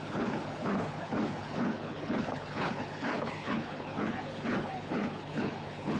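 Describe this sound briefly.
Steam locomotive working at a steady pace.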